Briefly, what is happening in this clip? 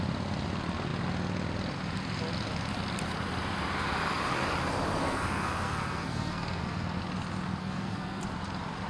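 Steady outdoor street noise.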